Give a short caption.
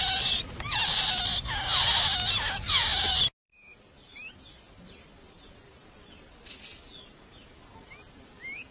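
Baby songbirds begging to be fed, giving rapid, repeated shrill chirps that sweep downward, over a steady high-pitched whine.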